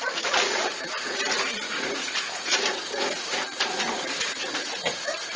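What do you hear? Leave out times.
American Staffordshire terrier puppies play-fighting on newspaper: short puppy whimpers over a steady crackle and rustle of paper under their paws.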